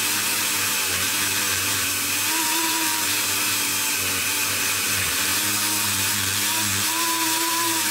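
Handheld rotary tool spinning a buffing wheel against a zinc diecast car body: a steady high-speed whir with a hiss, its whine shifting in pitch now and then as the wheel works the metal.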